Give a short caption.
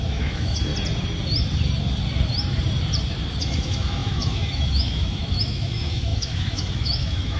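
Forest ambience.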